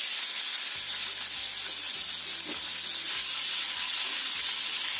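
Sliced raw chicken sizzling steadily in hot oil and garlic in a wok, stirred and scraped with a wooden spatula.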